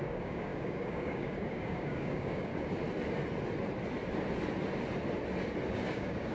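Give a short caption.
Osaka Metro 22 series subway car running at speed, heard inside the passenger cabin: a steady rumble of wheels and running gear with a few clicks over rail joints.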